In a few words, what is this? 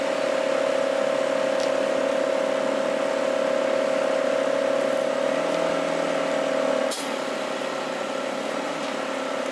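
truck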